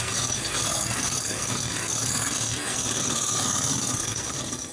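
Electric hand mixer beating eggs to a froth in a glass bowl, its motor and beaters running steadily, then fading out near the end.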